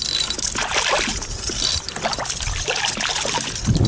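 Water splashing and trickling as a landing net is worked through the water beside a kayak to scoop up a small redfish, with scattered light ticks and splashes. A louder low rush comes near the end.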